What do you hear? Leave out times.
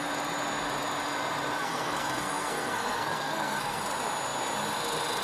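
Radio-controlled model construction machines running: a steady whine of small electric motors and gears over a continuous hiss.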